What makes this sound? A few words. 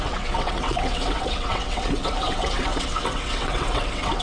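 pouring fuel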